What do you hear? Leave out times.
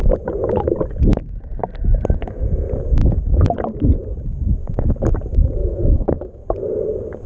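Muffled underwater sound of a snorkeler swimming: a dull low rumbling and water movement, with frequent small clicks and knocks.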